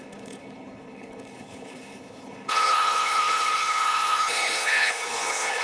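Handheld power tool cutting a circular speaker hole in a fibreboard package tray. A faint steady hum for about three seconds, then the tool comes in suddenly, loud, with a steady high whine over cutting noise. Its pitch shifts slightly twice as the load changes.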